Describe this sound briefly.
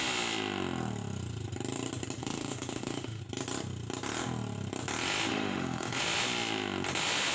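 Small motorcycle engine running through a cheap exhaust that has been hollowed out ('bobok knalpot') for a louder, crisper ('garing') note.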